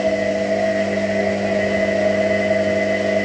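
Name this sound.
washing machine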